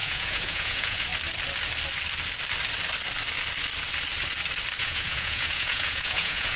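Shrimp-and-egg fried rice sizzling in a hot metal wok: a steady hiss with scattered small crackles.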